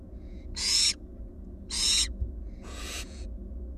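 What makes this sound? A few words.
barn owl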